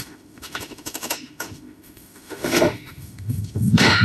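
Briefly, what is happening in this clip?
Hammer blows knocking a wooden board and frame on a steel-grating landing into place: single sharp knocks with a slight metallic clang, coming in ones and small clusters with pauses between.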